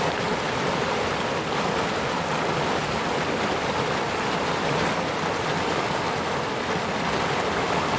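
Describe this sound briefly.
Mountain stream pouring over a low rock ledge into a foaming pool: a steady rush of water.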